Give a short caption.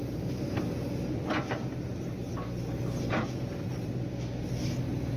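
Hydraulic excavator's diesel engine running steadily while it digs.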